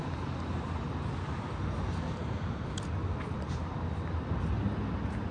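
Steady low rumble of outdoor city ambience, with a few faint ticks scattered through it.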